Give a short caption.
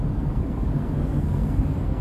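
A car driving slowly, with a steady low rumble of engine and road noise.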